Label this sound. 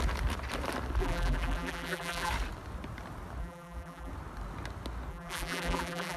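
hand in soil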